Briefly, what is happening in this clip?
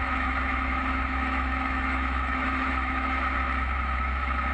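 Jet boat running at speed, its engine droning steadily under the rush of water past the hull.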